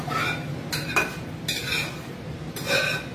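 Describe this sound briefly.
A spatula scraping cooled tomato pulp out of a frying pan into a steel pot, in about six short, uneven strokes over a steady low hum.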